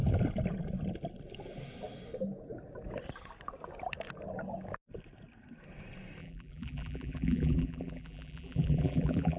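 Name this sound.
bubbles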